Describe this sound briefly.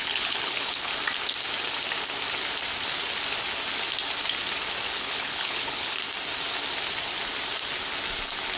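Potato cakes shallow-frying in oil in a cast-iron skillet.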